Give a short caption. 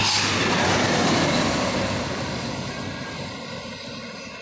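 Hino diesel truck passing close by.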